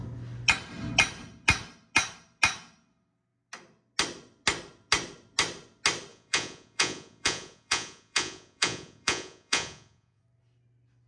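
Hammer blows on a Ford Super Duty's steel front steering knuckle, about twenty sharp ringing strikes at roughly two a second with a short pause after the first six, knocking the ball-joint studs loose from the knuckle.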